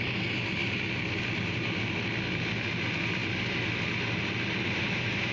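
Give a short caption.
Fiat 640 tractor's diesel engine running steadily under load, driving a wheat-straw chopper, with the continuous rushing hiss of the chopper cutting stubble and blowing chopped straw into the trolley.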